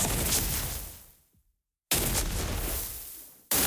Fire Magic Impact
ignite, rpg, flame, wizard, burning, impact, fire, magic, gameaudio, mage